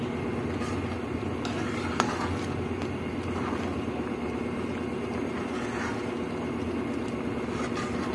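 Thickened coconut-and-sugar bukayo mixture bubbling in a pan as a spatula stirs and scrapes it, over a steady low rumble. One sharp knock of the spatula a little over one and a half seconds in.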